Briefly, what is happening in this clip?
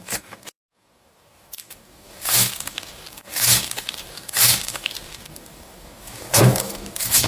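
Hands squishing and pressing slime, with sticky, wet clicks and crackles as air pockets pop.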